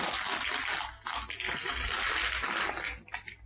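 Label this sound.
paper rustling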